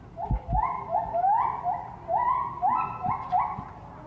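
A quick run of about ten short, pitched animal calls over some three seconds, each sliding up at its start and then holding, with two dull thumps just before the calls begin.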